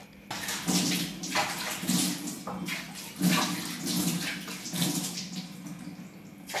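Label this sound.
mango squeezing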